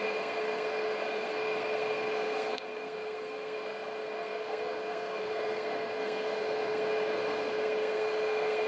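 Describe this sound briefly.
Boeing 737 jet engines running steadily with a high whine over a rushing hiss.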